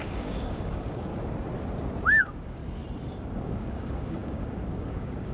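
Wind buffeting the microphone over the lapping of river water close by, a steady rushing noise. About two and a half seconds in there is a single brief high chirp that rises and falls.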